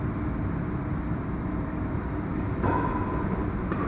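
Steady low rumble of a badminton hall's background, then activity picks up about three seconds in, and a sharp hit of a racket on a shuttlecock comes near the end as a rally gets going.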